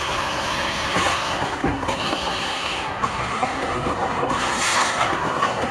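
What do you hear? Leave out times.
Automatic premade-bag packaging machine for dog and cat food running, a steady mechanical clatter and hum. Several short hisses of air from its pneumatic cylinders come at irregular intervals.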